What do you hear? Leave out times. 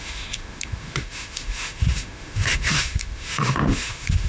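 Knife cutting through raw quail on a wooden cutting board, and hands pulling the carcass apart: irregular clicks, scrapes and crackles of small bones and flesh.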